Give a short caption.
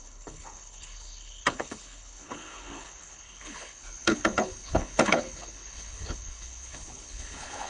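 Hollow green bamboo poles knocking against each other and the bamboo frame as they are handled and laid onto a trellis: a few single knocks.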